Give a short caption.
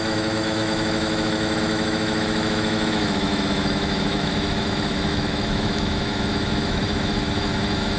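Tricopter's brushless motors and propellers, heard from its onboard camera: a steady whine of several tones over a rush of wind.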